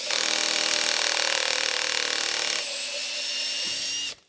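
Handheld cordless drill running a cutting bit through a drilled hole in a thick acrylic block, to smooth the rough bore. It stops briefly at the start, runs steadily again with a change in tone about three seconds in, then stops near the end.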